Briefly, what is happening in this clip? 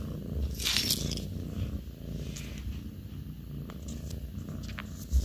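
Russian Blue cat purring steadily in a continuous low rumble. A few brief sharp noises cut in over it.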